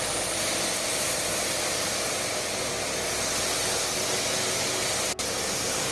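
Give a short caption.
Pressure washer running, its high-pressure water jet spraying onto a stone floor: a steady hiss of water with a faint motor hum under it.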